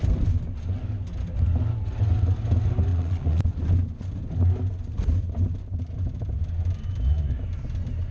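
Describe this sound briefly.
Off-road tuff truck's engine running hard under load, heard from inside the cab.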